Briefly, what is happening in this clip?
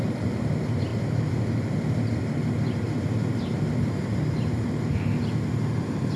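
Fire engine's diesel engine idling steadily, an even low rumble.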